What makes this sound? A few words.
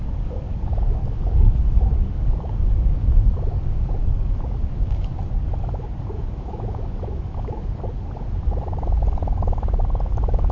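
wind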